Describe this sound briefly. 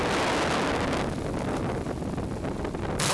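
Loud, steady wind rush buffeting the onboard camera microphone of an RC model plane in flight.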